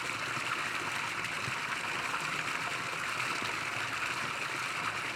Fontaine Place Dugas à Thurins